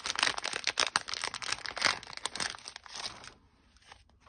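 Clear plastic packaging crinkling and crackling as it is handled and opened, with many small crackles; it dies down after about three and a half seconds, leaving a few faint rustles.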